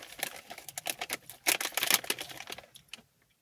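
Soft crisp crackling of a tortilla-chip bag being handled and chips being crunched, a quick run of small clicks that dies away about three seconds in.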